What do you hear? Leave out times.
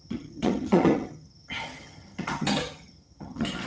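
Metal tubes being pushed and worked into plastic corner connectors of a frame: a few sharp knocks and clicks spread through, with rubbing and scraping between them.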